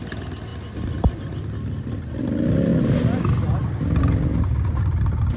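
ATV engine revving, its pitch rising and falling, loudest from about two seconds in until near the end.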